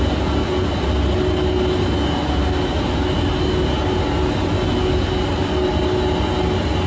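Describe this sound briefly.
PVC board production line machinery running steadily: a constant industrial hum and rush of motors and fans, with a few steady held tones over it.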